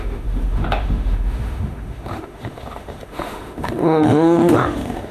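English bulldog giving one short throaty vocalization, about a second long, roughly four seconds in, while lying on his bed with a chew stick. Soft chewing and snuffling sounds come before it.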